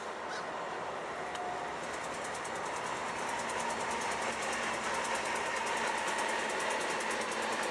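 CN freight train passing close by: two diesel locomotives run past, then freight cars roll by with a rapid, even clicking of wheels over the rails, the noise building steadily.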